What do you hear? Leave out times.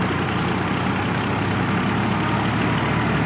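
Al Ghazi 65 HP tractor's diesel engine running steadily under load, driving a rice thresher, whose drum and fan add a dense, steady whir.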